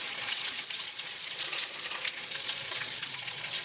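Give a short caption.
Water from a garden hose spraying and splashing against the fan and condenser fins of an air-conditioner outdoor unit as the unit is washed free of dust.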